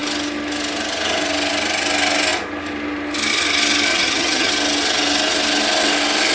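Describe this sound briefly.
Wood lathe running with a steady motor hum while a hand-held turning tool cuts the spinning wooden blank, giving a scraping, shaving hiss that swells and eases as the tool is worked.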